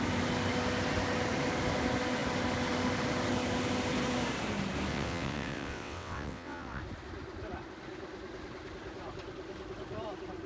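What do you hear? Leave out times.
Scania truck's diesel engine being free-revved: a few short blips of throttle.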